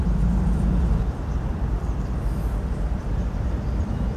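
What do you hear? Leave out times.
BNSF diesel locomotive's engine running as it creeps forward through the yard.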